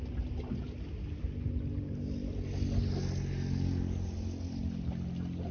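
A motorboat engine running with a steady low hum, cutting off suddenly about five and a half seconds in.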